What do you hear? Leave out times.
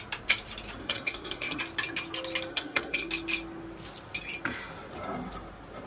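Kitchen utensils clattering against cookware during cooking: a run of quick light clicks and taps.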